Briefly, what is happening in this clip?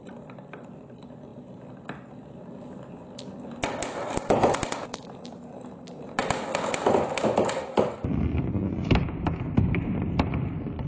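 Glass marbles rolling down a wooden marble run, rumbling along the carved wavy wooden channels and clicking and knocking against the wood.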